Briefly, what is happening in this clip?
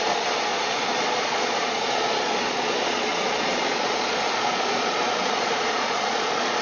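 Steady, dense hissing noise that runs without a break, with little bass and a faint high tone that comes and goes within it.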